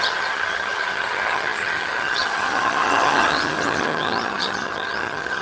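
Small birds chirping in short, scattered calls over a steady outdoor hum.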